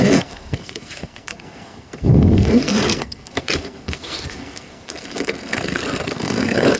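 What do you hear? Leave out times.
Knife slitting the packing tape on a large cardboard box.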